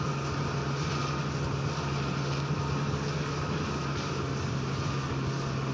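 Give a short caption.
Snowmobile engine running steadily under way, heard from on board the machine.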